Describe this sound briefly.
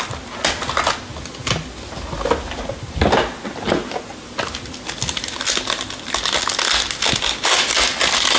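Hands opening a Panini Obsidian basketball card box and tearing open a card pack wrapper.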